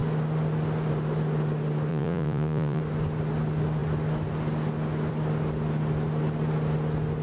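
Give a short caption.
Jet ski engine running at a steady cruising speed over a rushing hiss.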